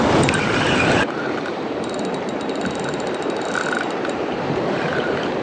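A rushing wash of surf and wind for about the first second, then a Daiwa BG 3000 spinning reel clicking rapidly for a couple of seconds as a hooked fish is fought out of kelp.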